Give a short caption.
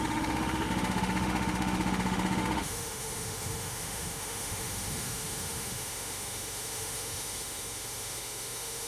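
Homemade band sawmill running.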